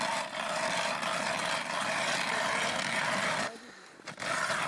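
Hand-cranked ice auger's blades grinding steadily as they cut down through lake ice. The grinding stops for about half a second a little past halfway, then starts again.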